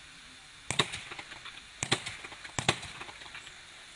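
Ragged volleys of rifle shots fired in salute: three clusters of sharp cracks about a second apart, each made of several shots that are not quite together.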